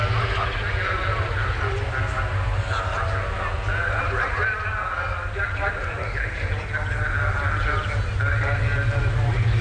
Lillingstone Dayrell with Luffield Abbey, UK - british motorcycle grand prix 2013
moto3 warmup 2013 ... lavalier mics ...